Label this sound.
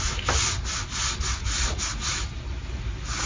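paintbrush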